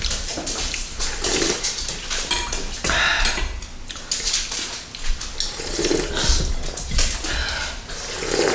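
Two people eating a meal: a ceramic soup spoon clinking and scraping in bowls and plates, with small clicks of dishes and the wet sounds of chewing and sipping from the spoon.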